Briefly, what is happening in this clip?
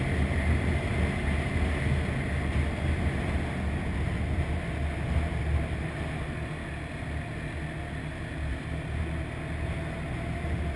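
ATV engine running steadily while riding along a dirt trail, with wind rushing over the microphone.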